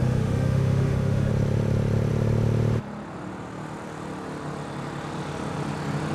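Sidecar motorcycle engine running steadily, heard close up. About three seconds in it drops to a more distant sound, which grows louder as the motorcycle approaches.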